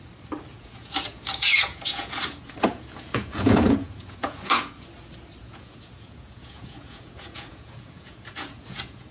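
A screwdriver scraping and a rag rubbing inside the pivot-bar slot of a window sash, clearing out rust debris. The scrapes and taps come irregularly and are busiest in the first half, with sparser small clicks after that.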